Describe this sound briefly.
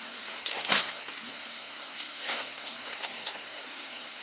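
Green palm fronds rustling in short bursts as they are handled and fastened onto the shelter, over the steady hiss of a flowing stream.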